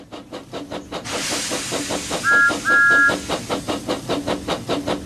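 Steam locomotive chuffing in a quick, steady rhythm, with a hiss of steam starting about half a second in. Two loud two-note whistle blasts come near the middle, the second longer than the first.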